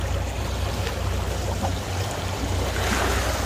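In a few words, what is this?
waves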